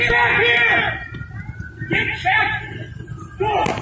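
Police radio dispatch voice, cut off in the highs like a radio, for about the first second, then fainter voices. Near the end there is a single sharp crack.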